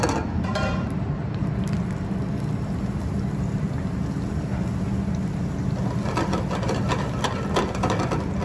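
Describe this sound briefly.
Garlic and onion sizzling in oil in a stainless steel skillet on a gas burner, over a steady low hum.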